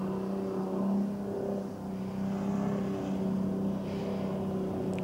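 Jetboat engine running at a steady pitch, a continuous hum with small swells in level.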